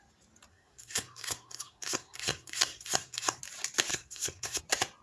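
Deck of tarot cards being shuffled overhand, small packets dropping from hand to hand in quick soft clicks, about four a second, starting about half a second in.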